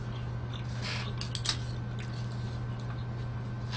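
A mouthful of pizza being chewed close to the microphone, with a few soft wet clicks and crackles about a second in, over a steady low hum.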